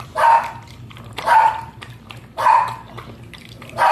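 A dog barking four times at an even pace, about one bark every second and a bit.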